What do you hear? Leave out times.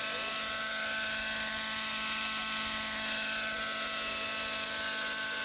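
Radio-controlled model helicopter with a smoking internal-combustion engine, running at flying speed as it hovers and manoeuvres: a steady high-pitched whine of engine and rotors, its pitch gently rising and falling.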